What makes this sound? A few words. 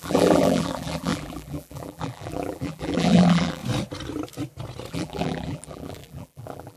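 lion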